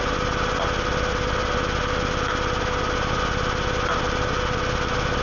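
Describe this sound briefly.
Steady hiss and hum of a recording's noise floor.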